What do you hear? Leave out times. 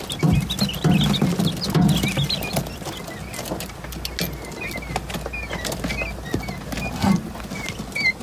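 Eight-day-old quail chicks pecking and scratching in wood-chip bedding and at a plastic feeder, heard as scattered soft taps, clicks and thumps.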